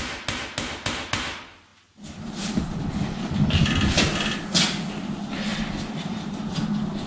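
Carpenter's hammer striking a steel floor-pan panel lying on a concrete floor, quick even blows about six a second, stretching the sheet metal so the beaded panel won't be flimsy; the hammering stops about one and a half seconds in. After that a low steady hum with a few light knocks and clatter of the panel being handled.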